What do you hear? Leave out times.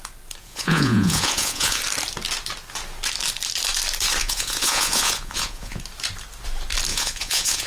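Trading-card pack wrappers crinkling and tearing as packs are opened by hand, with cards rustling and sliding between fingers. Irregular rustles with a few sharper crackles.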